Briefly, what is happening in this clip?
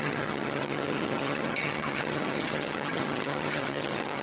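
High-reach demolition excavator working: a steady diesel engine and hydraulic drone, with irregular sharp cracks and clatters of concrete breaking and debris falling.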